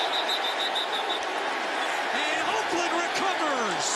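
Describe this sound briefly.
Football stadium crowd cheering a home-team defensive play.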